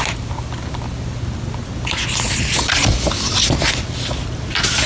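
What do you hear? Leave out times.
Glossy booklet pages being turned and handled: several soft papery swishes with light clicks and taps from fingers on the pages in between.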